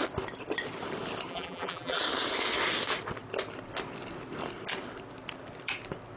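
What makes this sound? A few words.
slurping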